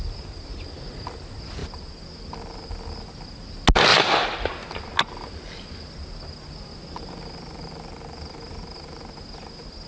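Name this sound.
rifle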